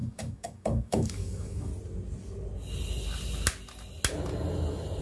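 Wooden pestle pounding seasonings in a clay mortar, about five strikes a second, stopping about a second in. After that a steady low rumble with two sharp clicks at a gas stove burner.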